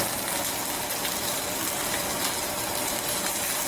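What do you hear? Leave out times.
Chicken sizzling in a hot enamelled cast-iron grill pan: a steady frying sizzle with a few faint crackles while barbecue sauce is brushed on.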